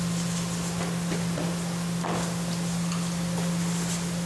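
A few light taps and clicks on a hard floor over a steady low hum, the sharpest tap about two seconds in.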